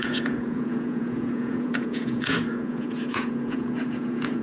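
A few small, sharp plastic clicks as an earbud is seated in its Sony WF-1000XM4 charging case and the case lid is shut, the loudest about halfway through, over a faint steady hum.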